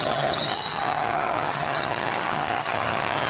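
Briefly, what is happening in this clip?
Din of volleyball play in a large echoing hall: many voices calling and shouting, with volleyballs being struck.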